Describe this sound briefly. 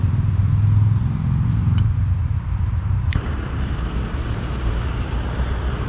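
Road traffic going round the roundabout: vehicles passing with a low engine and tyre rumble that swells and eases several times.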